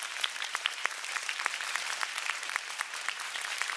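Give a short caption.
Audience applauding steadily, with sharp, loud claps from a pair of hands close to the microphone.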